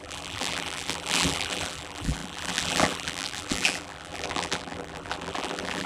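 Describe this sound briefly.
Irregular rustling, clicks and knocks of fish bags and boxes being handled during unpacking, over a steady low hum.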